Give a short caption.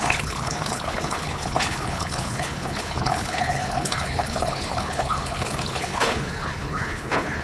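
Muddy water trickling as it is poured slowly off settled red clay slurry from one plastic tub into another, decanting the clear water from the mud.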